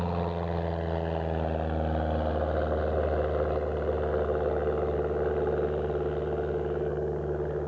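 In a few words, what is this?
airplane engine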